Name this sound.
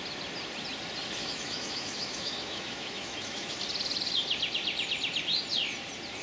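river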